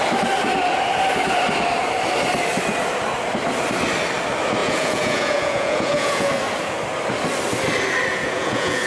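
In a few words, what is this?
train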